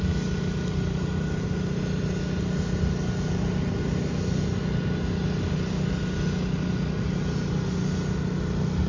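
Steady low mechanical hum of urban background noise, unchanging throughout, with faint steady higher tones above it.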